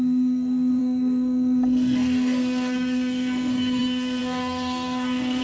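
CNC router spindle running at speed with a steady whine. About two seconds in, the quarter-inch end mill starts cutting into the wood, adding a rough, rasping hiss over the whine.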